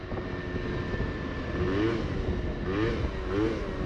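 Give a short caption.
Two-stroke Yamaha Zuma scooter engine with a 70cc Malossi cast-iron big-bore kit and Malossi expansion-chamber exhaust, ridden hard, its pitch rising and falling over and over as the throttle is opened and closed.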